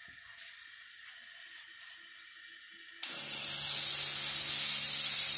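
A high-pressure car-wash pump and its spray jet come on suddenly about three seconds in: a loud, steady hissing spray over a low, even motor hum.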